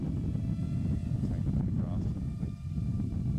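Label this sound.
wind, drone motors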